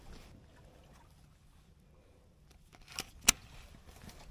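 Two sharp knocks about three seconds in, the second much louder, from handling on a small fishing boat, over a low steady rumble.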